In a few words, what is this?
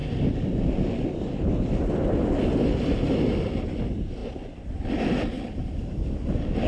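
wind noise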